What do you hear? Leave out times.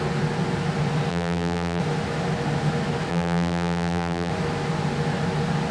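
Steady rushing air noise from a large cooling fan running at constant speed.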